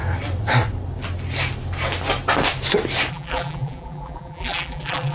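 Scattered short clicks and light taps, the sharpest near the start and about three seconds in, over a low steady hum.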